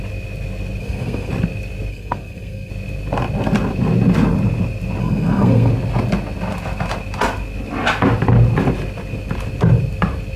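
A large cardboard box being handled and shifted on the floor: rubbing and scraping from about two and a half seconds in, then several sharp knocks near the end.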